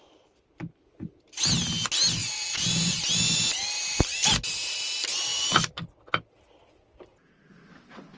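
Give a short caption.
Irregular clicks and light metal knocks from handling the hub and tools.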